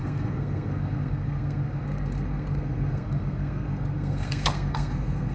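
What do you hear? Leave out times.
Fiskars scissors snipping grosgrain ribbon, trimming the bow's edge.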